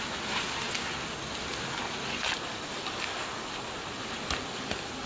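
Hands working on a mud-and-stick wall give two sharp clicks, one about two seconds in and a softer one about two seconds later, with a few faint ticks between, over a steady faint hiss.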